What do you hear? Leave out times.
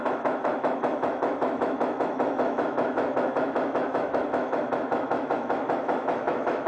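High-speed punch press running continuously, its ram and steel die set striking in a rapid, even beat of metallic clanks.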